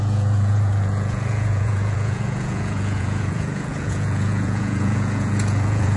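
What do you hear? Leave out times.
Gas walk-behind push lawn mower engine running steadily as the mower is pushed across the grass, growing louder as it comes closer.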